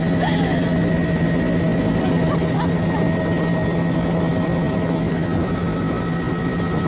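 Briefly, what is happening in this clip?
Helicopter in flight, heard from inside the cabin: a loud, steady drone of engine and rotor with a constant low hum.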